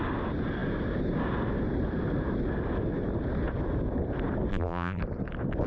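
Rushing whitewater and wind buffeting the camera's microphone as a surfer rides through broken foam. Near the end a few sharp clicks and splashes as the camera goes under the water.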